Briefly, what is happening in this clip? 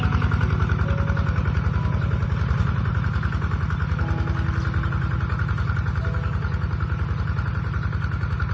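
Single-cylinder diesel engine of a Kubota RT-120 Plus walk-behind two-wheel tractor running steadily under ploughing load, a fast even chugging. It grows slightly fainter as the tractor moves away.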